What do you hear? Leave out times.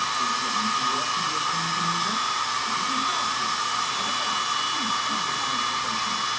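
Handheld hair dryer running steadily.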